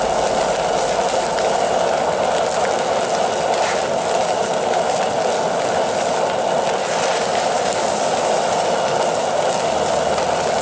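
Roaring Dragon gas wok burner running at full flame under a cast-iron plancha: a steady, even rush of burning gas that holds unchanged throughout, with the ribeye searing on the hot plate.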